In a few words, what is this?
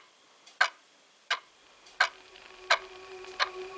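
clock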